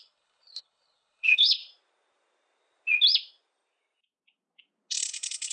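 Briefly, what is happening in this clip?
Gray-breasted wood wren (Henicorhina leucophrys) calling.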